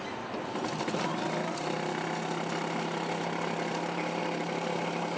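QS-9J bowl chopper's electric motor switched on about half a second in, rising to a steady hum as its blades spin and chop meat in the stainless steel bowl.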